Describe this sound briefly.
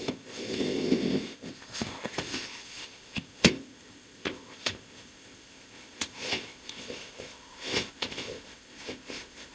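Sheet of cardboard rubbing and scraping against a wooden frame while a pen scratches across it, marking it out, with scattered light knocks and clicks.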